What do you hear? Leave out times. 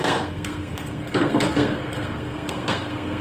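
Metal spatulas rapidly chopping and scraping ice cream mixture on the chilled steel plate of a rolled ice cream machine, in several bursts of fast tapping with quieter scraping between, over the machine's steady hum.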